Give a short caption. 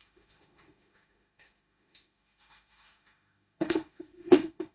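A few faint, scattered clicks and taps of hands handling things.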